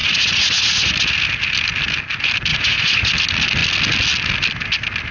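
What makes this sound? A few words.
wind noise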